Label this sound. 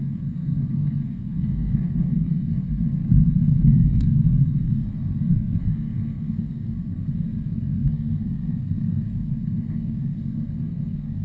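truck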